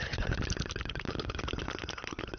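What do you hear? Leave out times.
Fast tongue and finger fluttering: wet clicks and pops from the mouth.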